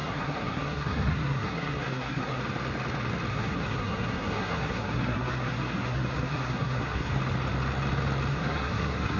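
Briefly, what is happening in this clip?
Diesel tractor engine running steadily under load while the tractor drives a rear rotary tiller through a wet rice paddy. The engine pitch steps up and down a few times.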